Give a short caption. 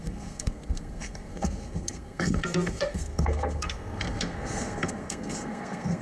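Irregular metallic clicks and taps of a wrench being fitted onto and worked against a 12 mm alternator mounting bolt.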